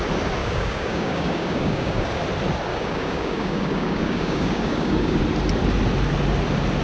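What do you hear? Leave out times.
Steady rush of water pouring through a spillway.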